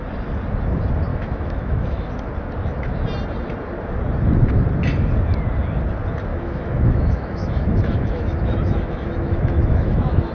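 Open-air ambience at an athletics track: a steady low rumble that swells and eases, with faint distant voices and no close sound standing out.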